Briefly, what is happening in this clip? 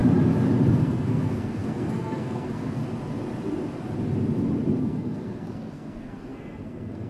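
Audience applause and crowd noise, a dense roar that swells louder several times.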